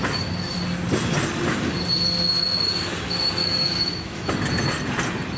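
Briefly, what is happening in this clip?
CSX work train of flatcars carrying track-maintenance machines rolling past, its wheels clattering on the rails.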